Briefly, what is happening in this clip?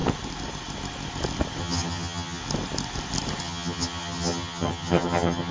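Road bike coasting fast on asphalt: wind rushing over the handlebar camera's microphone and tyre noise, with the rear freehub ticking and an occasional knock from the road surface.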